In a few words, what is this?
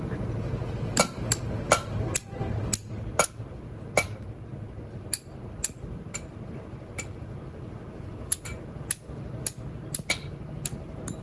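hand tools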